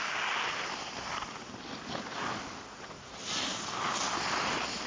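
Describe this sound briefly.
Edges scraping and hissing over packed snow during a snow-sports descent, swelling and fading with the turns.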